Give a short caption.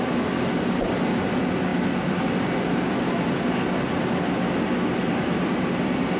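Diesel engine of a large Amazon riverboat running steadily, a low even rumble.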